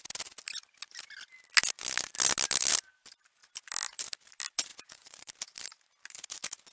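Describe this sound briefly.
Bricklaying by hand: a trowel scraping wet mortar and tapping bricks down into the bed, in irregular scrapes and knocks with short pauses.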